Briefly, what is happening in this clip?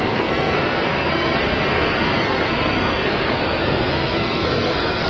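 Steady roar of aircraft noise across a military flight line, with a faint high whine running through it.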